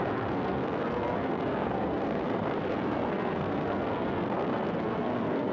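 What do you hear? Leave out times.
Steady, loud wind rush on a handlebar-mounted camera's microphone over the running of a BMW R1150R's flat-twin boxer engine, the motorcycle cruising at an even speed.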